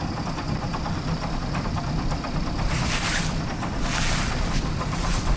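A sailboat's engine running steadily under way. From about halfway, wind gusts buffet the microphone several times.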